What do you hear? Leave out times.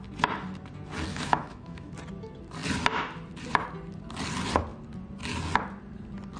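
Kitchen knife shredding a cabbage half on a wooden cutting board.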